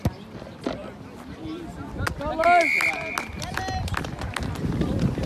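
A referee's whistle blows once for about half a second, roughly two and a half seconds in. Around it come sharp handclaps and shouts from spectators.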